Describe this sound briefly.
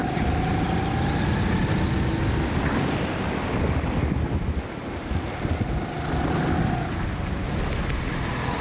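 Go-kart engine running hard on the throttle, its pitch climbing on the straights and dropping into the corners, with wind buffeting the onboard microphone.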